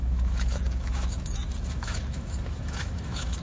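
Keys and small metal items jingling and clicking as they are handled with a wallet, over a steady low hum inside the car.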